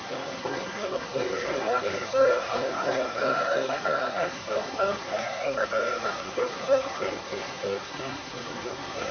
Český Krumlov, Tschechische Republik - Straßenmusik
Český Krumlov, Tschechische Republik, Straßenmusik